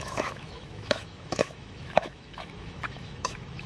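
Octopus being mixed by hand and with a metal spoon in a chili-sauce marinade in a stainless steel bowl: wet squelching, with the spoon clinking sharply against the bowl about every half second.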